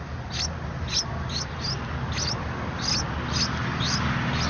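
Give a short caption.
Bulbul nestlings begging in the nest.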